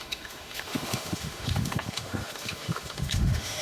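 A person biting and chewing cooked quail meat off the bone, with small wet clicks and smacks and two louder, low muffled sounds, one a little under two seconds in and one near the end.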